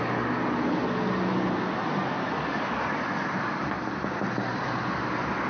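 Steady road traffic noise from cars passing on a busy street, with a few light knocks about two-thirds of the way through.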